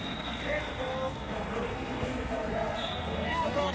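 Background voices and crowd chatter in a large hall, with several short squeaks of wrestling shoes on the mat, a cluster about a second in and more near the end.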